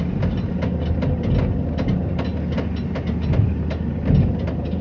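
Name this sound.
boat engine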